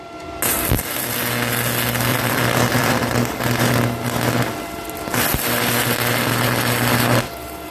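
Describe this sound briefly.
Stick (shielded metal arc) welding.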